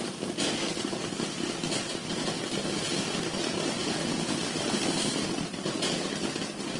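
Ground fountain firework spraying sparks: a steady crackling hiss with a few light pops.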